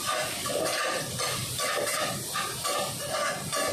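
A spatula stirring and scraping vegetables being stir-fried in oil in a pan on the stove, about two to three strokes a second, over a light sizzle.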